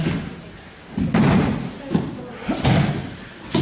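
Aikido practitioners hitting the mats as partners are thrown down and pinned, about four sharp slaps and thuds. The loudest comes about one and a half seconds in, with others following.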